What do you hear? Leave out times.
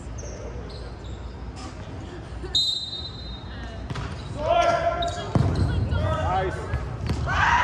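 Indoor volleyball play: the ball is struck and hits the court with sharp, scattered smacks, and players' voices call out, all echoing in a large gym hall.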